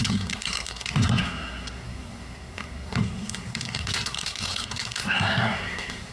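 Hard plastic parts of a Takara MP-36 Megatron transforming figure clicking and knocking as they are worked by hand and pried with a screwdriver to free a stiff joint. The clicks are irregular, with louder knocks about a second in and again about three seconds in.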